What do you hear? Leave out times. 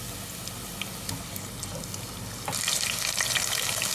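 Breaded chicken cutlets shallow-frying in hot oil in a pan.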